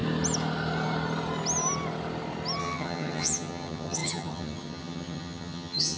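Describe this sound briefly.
Road traffic.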